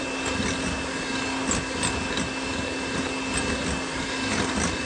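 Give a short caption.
Electric hand mixer running steadily, its beaters whipping eggs and sugar into a thick froth, with a constant motor whine and a few sharp clicks now and then.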